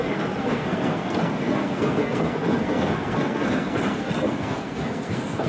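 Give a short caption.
Class 66 diesel freight locomotive passing.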